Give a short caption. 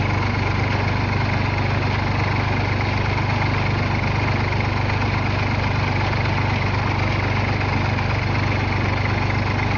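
IMT farm tractor's diesel engine running at a steady speed as the tractor drives along, heard from the driver's seat.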